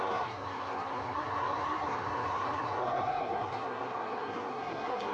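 Optician's bench-top lens hand edger running, its grinding wheel spinning with a steady motor hum and whine.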